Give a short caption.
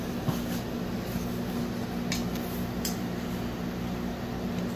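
Metal spoon clinking and scraping against a ceramic plate during eating.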